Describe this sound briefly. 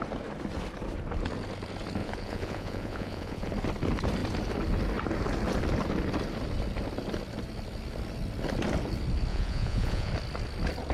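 Mountain bike riding a dirt forest singletrack: a steady rough rumble of the tyres on the trail with many small clicks and knocks of the bike rattling over bumps.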